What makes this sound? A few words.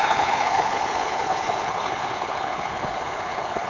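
bandsaw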